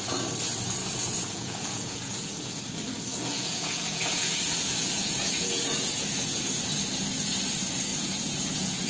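Two pieces of fish frying in well-heated mustard oil in a kadai: a steady sizzle with a few faint crackles of spattering oil.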